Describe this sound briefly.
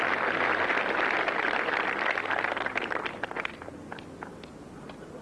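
Crowd applauding a decisive shot.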